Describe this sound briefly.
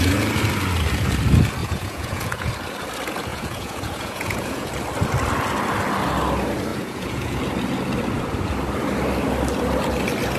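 Motor vehicle traffic: a steady rush of engines and tyres that swells and fades as vehicles pass.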